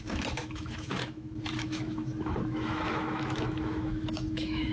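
Handling noise from the recording phone or camera being moved back: a few knocks and clicks, the sharpest about a second in, then rustling. A faint steady hum runs underneath.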